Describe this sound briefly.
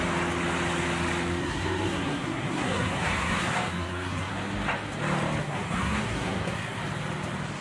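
Morbark 4036 wood chipper running under load, its diesel engine holding a steady drone under the dense noise of birch branches being chipped.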